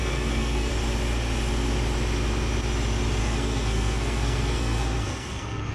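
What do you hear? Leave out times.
Woodland Mills HM122 portable bandsaw mill running steadily as the mill head is pushed through a log, its gas engine driving the band blade.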